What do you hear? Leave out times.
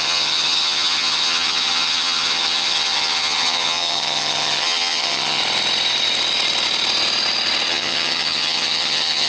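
Motobecane Mobylette AV3 moped's small two-stroke single-cylinder engine running continuously under way, its speed falling and rising several times.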